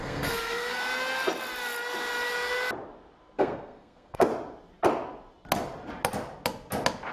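An angle grinder whines steadily for about two and a half seconds. It then gives way to about a dozen sharp hammer blows on timber, coming faster near the end, as planks are fixed to a wooden hull's ribs.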